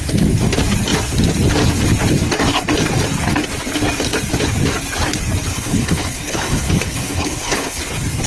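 Wind buffeting the microphone during a ride, a steady low rumble with road noise. Many small clicks and rattles are scattered through it.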